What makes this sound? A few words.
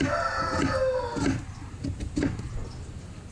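frying food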